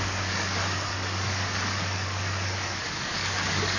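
A boat's motor running steadily at raised RPM, a low even hum, with the rush of churning wake water and wind across the microphone.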